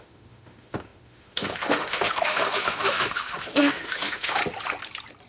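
Bath water splashing and pouring in a stainless-steel kitchen sink around a baby, starting about a second in and fading near the end.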